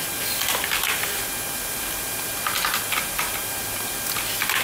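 Computer keyboard typing in a few short bursts of faint keystroke clicks.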